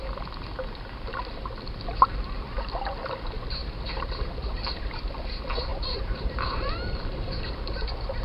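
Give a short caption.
Spinner dolphins heard underwater.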